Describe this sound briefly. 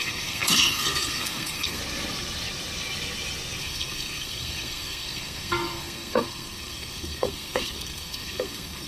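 Chunks of beef sizzling in hot oil in a stainless steel stockpot as they are seared to seal them, with scattered knocks and scrapes of a wooden spoon against the pot as the meat is turned.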